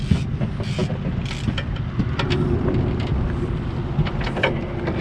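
Fishing boat's motor running steadily with wind buffeting the microphone. A scatter of sharp clicks and a few short hisses come over it.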